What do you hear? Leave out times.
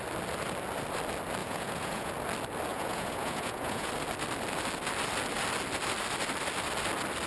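Wind rushing over the microphone of a camera riding on a cruiser motorcycle at road speed, over the low running of the bike's engine.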